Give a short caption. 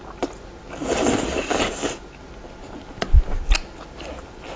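Close-miked wet chewing and lip smacking of chewy rice cakes and melted cheese.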